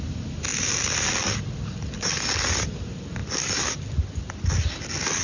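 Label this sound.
chalk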